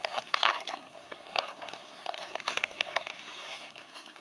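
Scattered, irregularly spaced sharp clicks and crackles over faint rustling.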